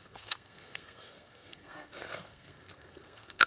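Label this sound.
crab shell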